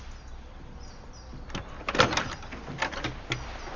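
A few sharp knocks and clicks at a wooden front door about two seconds in as it is opened, then quieter clicks. Faint bird chirps come before them.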